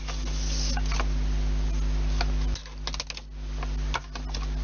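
Hands smoothing and pressing clear plastic film flat over a paper plan on a wooden building board: a rustling rub broken by scattered light taps and clicks.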